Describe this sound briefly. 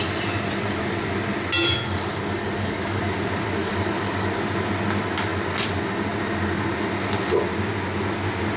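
Hot oil sizzling around chicken balls deep-frying in an aluminium wok, over a steady low hum. Several sharp clinks of a metal skimmer against the wok stand out.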